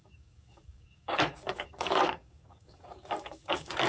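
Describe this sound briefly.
Cast net being handled on wooden dock boards: its lead weights clatter and rattle in irregular bursts.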